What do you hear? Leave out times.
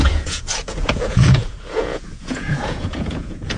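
Handling noise from hands working among brass air-line fittings and wiring inside a truck's dash panel: scattered clicks, rattles and rustling.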